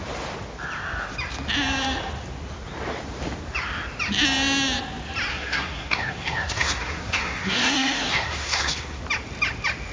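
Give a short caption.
Zwartbles sheep bleating.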